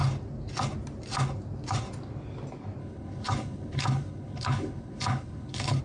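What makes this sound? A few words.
knife chopping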